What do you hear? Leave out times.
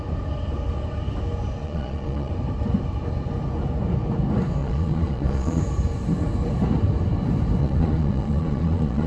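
Electric commuter train heard from inside the car, running steadily over Speno-ground continuous welded rail: a smooth, even rumble with faint steady tones and no regular rail-joint clicks.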